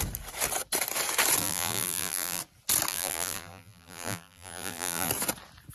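Aluminium foil crinkling and rustling in irregular bursts as a foil cooking packet is handled and pulled open.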